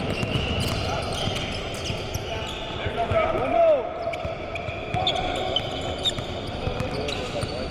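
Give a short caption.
Basketball game on a hardwood gym floor: the ball bouncing off the floor in scattered sharp knocks, sneakers squeaking in short rising and falling chirps, and players' voices calling out, all echoing in the large hall.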